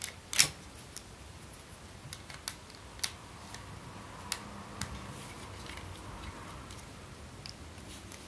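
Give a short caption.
Lego bricks being handled and pressed together: scattered soft plastic clicks and taps.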